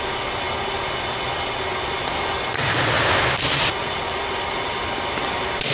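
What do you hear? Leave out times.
A volleyball being struck.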